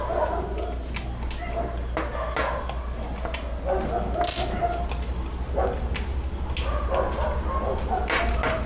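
A screwdriver working the small screws of a Bosch GSB 20-2 drill's carbon-brush holder, to take out worn brushes: scattered light clicks and scrapes of metal on metal and plastic, over a steady low hum.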